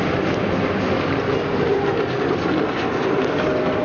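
Racing jet skis (sit-down runabout personal watercraft) running at speed round the course, a steady engine drone mixed with the rush of water spray.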